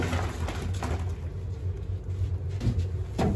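Dumplings sliding off a woven bamboo tray and splashing into a wok of boiling water: a rush of noise in the first second, then the pot bubbling, with a single knock about three and a half seconds in, over a steady low hum.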